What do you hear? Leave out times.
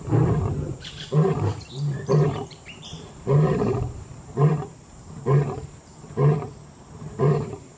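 Lion roaring in a long bout.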